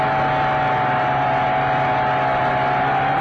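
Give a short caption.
Toy quadcopter's electric motors and propellers whirring steadily in flight, picked up by its own onboard camera: a loud, high whine made of two close tones that drift slightly against each other, over a rushing hum.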